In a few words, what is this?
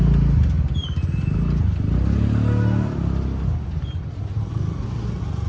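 vehicle engine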